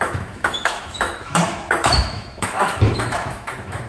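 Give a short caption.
Table tennis rally: the ball clicks sharply back and forth off the bats and table, a quick, irregular run of clicks with short high pings from the ball.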